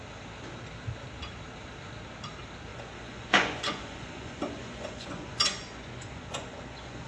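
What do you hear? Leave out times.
Steel combination wrench clinking against a nut and the steering linkage metal while the nut is turned: about nine sharp metallic clinks at uneven intervals.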